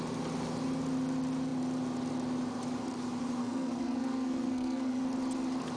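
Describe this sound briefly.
Vehicle engine running at a steady pitch, heard from inside the cab while driving.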